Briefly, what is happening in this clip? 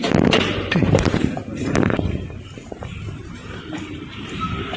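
A few sharp clicks and knocks.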